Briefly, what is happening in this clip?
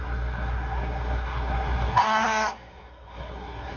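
Fire apparatus passing.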